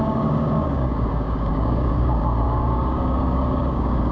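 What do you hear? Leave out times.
Honda sport bike's engine running at low revs while the bike is ridden slowly.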